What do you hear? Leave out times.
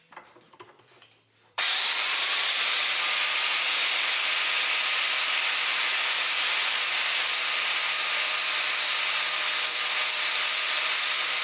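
A few light handling knocks.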